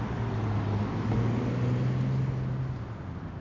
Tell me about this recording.
most of thepedestrian signals in downtown Oakland go on 24/7 /that is about every 90sec. or so, making life of "sound sensitive" people living nearby very interesting - as a part of most annoying sounds - part 2.